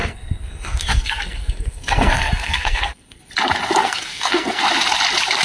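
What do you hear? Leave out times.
Snakehead striking at bait on the surface, the water splashing several times.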